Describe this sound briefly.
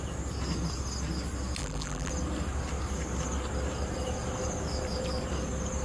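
Insects chirping in steady, high-pitched pulsing trills over a low, steady rumble.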